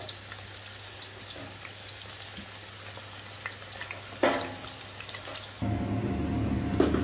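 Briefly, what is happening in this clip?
Sliced red onions deep-frying in hot oil in a stainless steel pan on high heat: a steady sizzle full of small pops and crackles.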